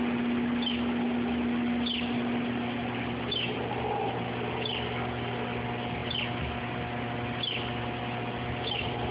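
A bird repeating a short, high call that falls in pitch, evenly about every second and a quarter, eight times, over a steady low hum.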